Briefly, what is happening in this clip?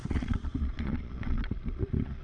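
Boat motor running under way, its engine speed stepping up and down several times, with scattered sharp knocks.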